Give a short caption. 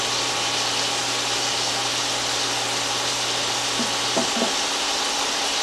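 Chicken breasts sizzling steadily in coconut oil in a frying pan.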